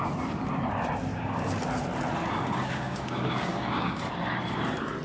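A small motor running with a steady hum.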